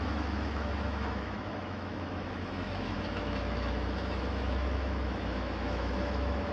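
Heavy demolition machinery running together: the diesel engines of tracked excavators and a mobile rubble crusher make a continuous mechanical drone. The low engine rumble changes in strength a few times as the machines work.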